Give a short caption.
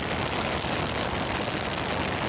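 Outboard-powered boats running at speed on the water: a loud, steady engine drone mixed with rushing water and wind buffeting the microphone.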